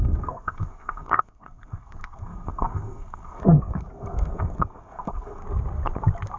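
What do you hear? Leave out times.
Muffled underwater sound picked up by an action camera in a waterproof housing as a snorkeler swims over a reef: low rumbling water movement with many small clicks and knocks. There is a brief higher hiss late on.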